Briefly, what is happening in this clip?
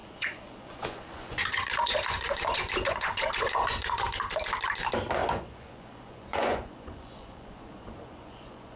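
Kitchen prep sounds.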